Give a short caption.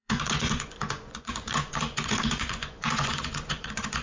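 Fast typing on a computer keyboard.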